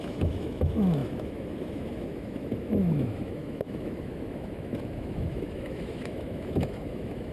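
Fast, shallow river current rushing and splashing around a kayak's hull, with two sharp knocks about three and a half and six and a half seconds in.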